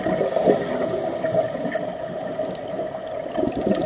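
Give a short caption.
Scuba regulator breathing underwater.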